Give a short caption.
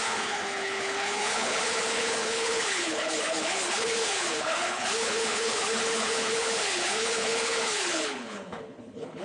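Motorcycle engine revved up from idle.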